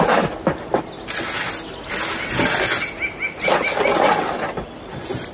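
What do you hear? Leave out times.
Dry, crackling rustle of dried herb leaves being handled and packed into a bag. It comes and goes in several spells with short pauses between them.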